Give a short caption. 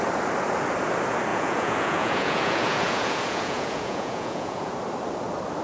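Ocean surf breaking on the shore.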